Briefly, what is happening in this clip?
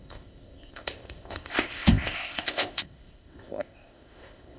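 After a brief dead silence, hands handle and rustle the paper and cardboard packaging of an iPad box.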